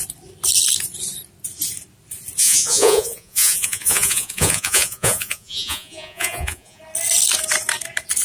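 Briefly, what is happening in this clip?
Budgerigar chicks giving raspy, hissing begging calls in short clusters with gaps between them.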